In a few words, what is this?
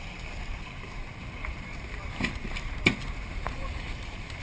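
boat wash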